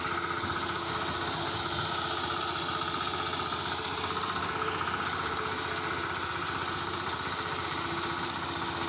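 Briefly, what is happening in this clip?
Small petrol engine of a walk-behind crop reaper running steadily under load as the machine cuts standing wheat.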